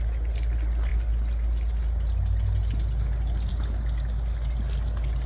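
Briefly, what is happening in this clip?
Water trickling and splashing from a small garden fountain, with a steady low rumble underneath.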